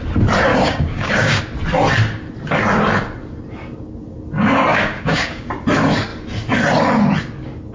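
Two puppies play-fighting, growling in repeated short bursts, with a pause of about a second midway.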